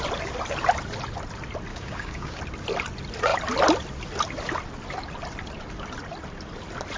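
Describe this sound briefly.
Small waves of a glacier lagoon lapping at the water's edge, in irregular slaps and gurgles, over a steady low rumble.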